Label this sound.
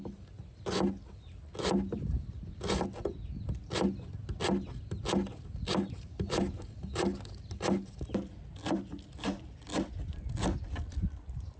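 knife chopping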